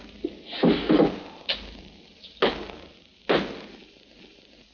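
Slow footsteps on a hard floor, a sharp echoing thump roughly once a second, ending about four seconds in.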